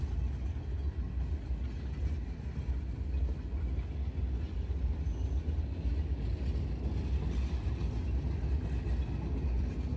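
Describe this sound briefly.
Rake of passenger coaches rolling past close by: a steady low rumble, with the wheels clattering over the rail joints.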